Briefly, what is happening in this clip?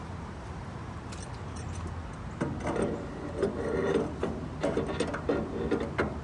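A metal gas-grill burner tube clinks and rattles against the firebox and bracket as it is set in place.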